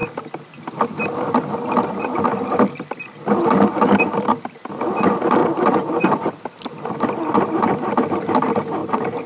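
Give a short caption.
Band-powered speargun fired underwater.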